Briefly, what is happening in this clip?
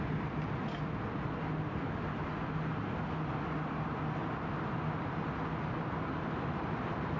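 Steady roar of road traffic mixed with the low hum of a fire engine's diesel engine running, unchanging throughout.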